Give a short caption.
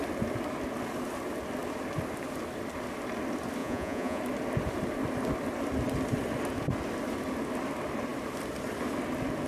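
Wind noise on the microphone and rolling road noise from an A2B Metro electric bike riding along a street.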